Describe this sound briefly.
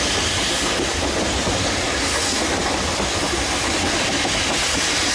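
Narrow-gauge freight train running, heard from an open gondola car: wheels rumbling and clattering over the rails, with steam hiss from the K-36 2-8-2 steam locomotive No. 481 working ahead. A steady, unbroken din.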